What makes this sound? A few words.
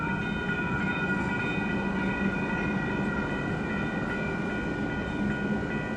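crossing bell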